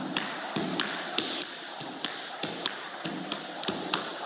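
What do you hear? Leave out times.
Skipping rope doing double unders.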